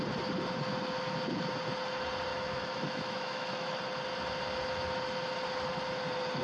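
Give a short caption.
The 6.6-litre V8 diesel of a 2009 Chevrolet C5500 bucket truck running at a steady idle.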